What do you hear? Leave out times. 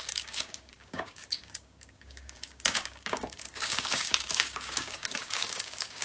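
Plastic padded mailer crinkling and rustling as a cardboard tube is slid and worked out of it, with quick scratchy crackles.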